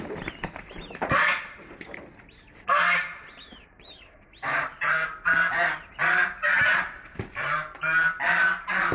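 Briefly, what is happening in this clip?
Chinese geese fighting: loud, harsh honking repeated in rapid runs, mixed with the beating of wings.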